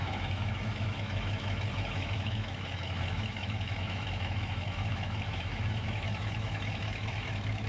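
Classic car engines running steadily at low speed as old cars drive slowly past at walking pace, led by a 1950s Chrysler 300; a low, even engine hum with no revving.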